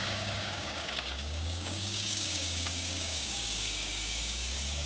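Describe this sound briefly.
Caterpillar 950 GC wheel loader's diesel engine running, with its reversing alarm beeping.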